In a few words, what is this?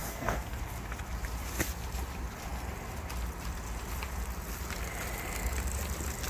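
wind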